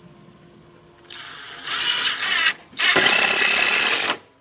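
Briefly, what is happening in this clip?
Ryobi cordless drill driving screws into a pine board, in two bursts.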